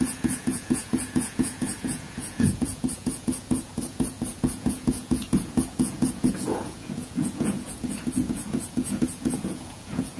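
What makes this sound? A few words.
colour pencil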